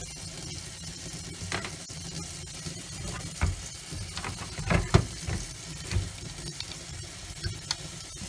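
Kitchen tap running steadily into a stainless-steel sink, with a scattering of clicks and knocks as plastic printer parts are handled, the sharpest about five seconds in.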